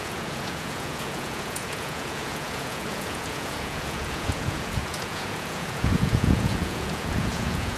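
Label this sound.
rain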